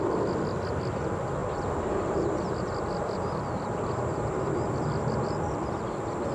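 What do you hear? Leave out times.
Boeing 777-300 airliner climbing away after takeoff.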